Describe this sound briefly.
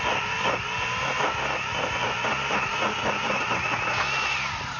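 Corded electric pole chainsaw running with a high motor whine, its pitch dipping briefly each time the chain bites into the clamped denim jacket.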